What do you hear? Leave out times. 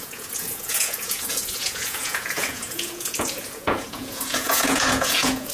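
Hands pushing duck mousse under the skin of a raw whole turkey: faint, irregular wet squelching and the rubbing of skin over meat.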